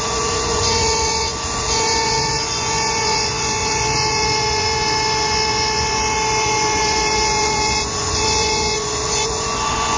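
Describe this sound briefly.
Handheld rotary engraving tool running with a steady whine while its fine bit scratches lines into polished black granite.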